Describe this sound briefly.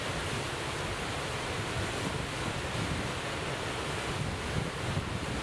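A dam outlet releasing a large flow of water: steady, loud rushing and churning of whitewater and spray.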